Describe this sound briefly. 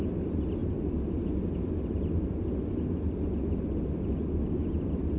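Steady low rumble of distant sea surf, with faint short high calls of small migrating songbirds scattered through it.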